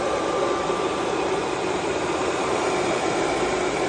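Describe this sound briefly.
Steady whooshing hum of running machinery, growing louder and softer by turns.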